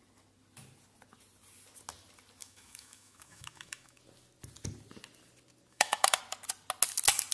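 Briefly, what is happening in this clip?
Clear plastic bags crinkling and crackling as they are pulled off hexagonal sheets of neodymium magnetic balls.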